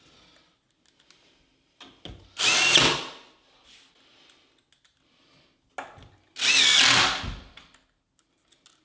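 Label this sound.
cordless drill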